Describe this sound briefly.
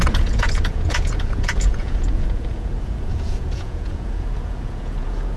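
Car cabin sound of a car driving at night: low road and engine rumble.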